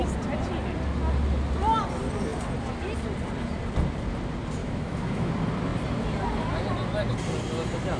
Horse Guards Parade and Whitehall
Walking from Horse Guards Road across Horse Guards Parade, through Horse Guards (the archway) and onto Whitehall, then standing between two mounted cavalry troopers of The Queen's Life Guard. Recorded on a Zoom H2n.